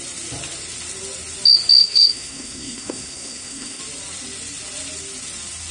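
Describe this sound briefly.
Three short, high-pitched beeps in quick succession, over a faint steady hiss.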